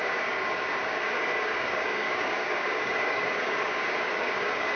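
8 mm film projector running: a steady mechanical whir with a fine, rapid clatter and a thin steady high tone.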